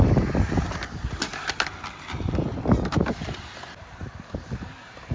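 Skateboard wheels rolling on smooth concrete, a rough rumble that is loudest at the start and fades and swells, with several sharp clacks of the board.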